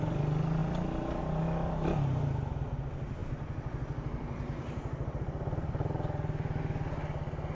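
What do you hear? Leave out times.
Suzuki Raider 150 motorcycle engine under way, first running steadily.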